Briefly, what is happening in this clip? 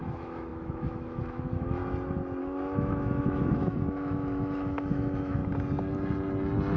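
Radio-controlled Extra 260 aerobatic model plane with a ZDZ 180 two-stroke petrol engine flying overhead, its engine and propeller droning steadily.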